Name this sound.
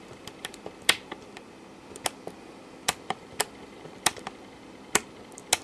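toggle switch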